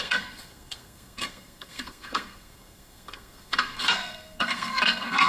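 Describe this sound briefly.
Steel pry bar levering against the flywheel and torque converter of the C10's automatic transmission: irregular metal clinks and scrapes.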